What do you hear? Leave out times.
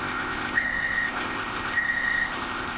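Heavy truck engine running steadily.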